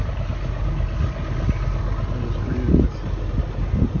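Steady low drone of a traditional Kerala houseboat's engine running as the boat cruises.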